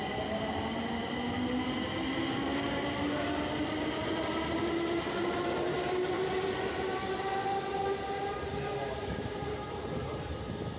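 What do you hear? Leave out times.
Stockholm metro train's electric traction motors whining over the rumble of running on the rails, the whine rising steadily in pitch as the train accelerates.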